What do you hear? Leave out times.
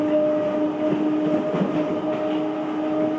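Odakyu 1000-series electric train running, heard from inside the car: a steady humming tone from the drive over the rumble of the wheels, with scattered clicks over the rails.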